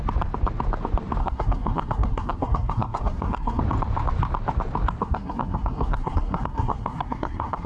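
Horse's hooves striking an asphalt road in a fast, even, rapid-fire gait, about eight to nine hoofbeats a second.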